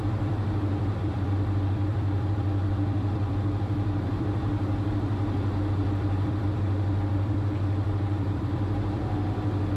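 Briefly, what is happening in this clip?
Twin Austro AE300 diesel engines and propellers of a Diamond DA42-VI in cruise flight, heard inside the cockpit as a loud, unchanging drone: a deep steady hum with fainter steady higher tones above it.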